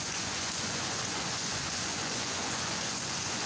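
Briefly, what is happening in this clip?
Steady rain falling on garden trees, lawn and paving, an even, unbroken wash of drops.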